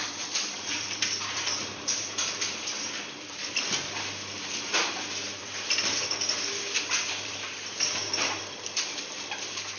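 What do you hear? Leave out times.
Four-side sealing machine running: a steady low hum with frequent sharp clicks and light metallic clatter from its rollers, belts and sealing mechanism.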